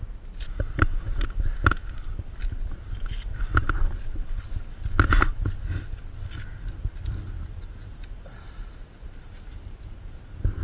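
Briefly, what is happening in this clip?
Close handling noise: scattered clicks and knocks as first-aid gear is handled and a paper gauze wrapper is worked open, over a steady low rumble of wind on the microphone.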